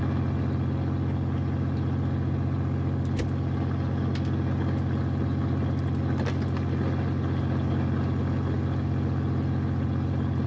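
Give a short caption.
Steady low drone of the fishing boat's engine running without change, with a few light clicks and knocks over it.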